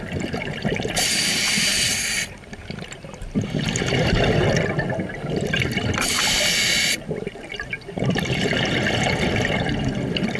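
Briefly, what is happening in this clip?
Scuba diver breathing through a regulator underwater.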